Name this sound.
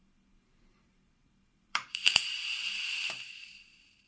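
vape coil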